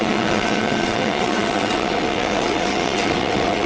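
1981 Kawasaki subway-surface trolley car under way, heard from inside the car: a steady running rumble of wheels on rail with a constant whine over it.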